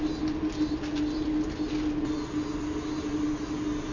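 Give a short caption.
Portable gas stove burning steadily under a pot of ramen: a steady hum over a rushing noise.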